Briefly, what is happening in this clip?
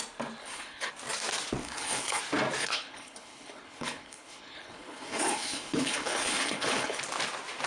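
Cardboard shipping box being handled and opened: an irregular series of sharp scrapes, rips and knocks of cardboard and packing tape.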